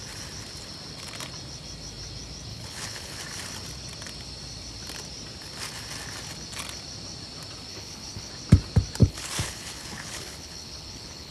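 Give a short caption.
Insects chirring steadily in a high pulsing drone.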